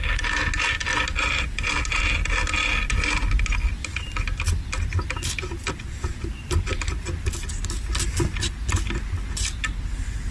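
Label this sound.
gears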